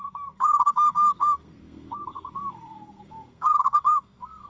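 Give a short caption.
Local-strain zebra dove (perkutut) singing. It gives repeated phrases of rapid, pulsed coos, some ending on a lower note.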